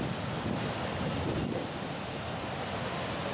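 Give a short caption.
Rough surf: waves breaking and washing up a sandy beach in a continuous rush.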